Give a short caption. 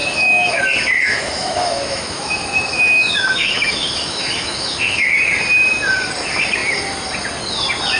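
Woodland ambience: a steady high-pitched insect drone with frequent short chirps and falling calls of small birds throughout.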